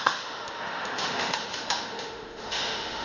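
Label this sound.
airsoft gun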